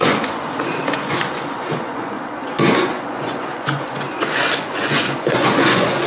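Handling sounds from a plastic desk fan as its blade cap is tightened and the fan is handled: light clicks and scrapes, with one sharper knock about three seconds in and smaller knocks near the start and later.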